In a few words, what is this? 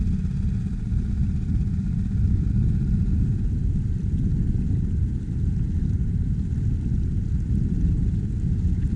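outboard motor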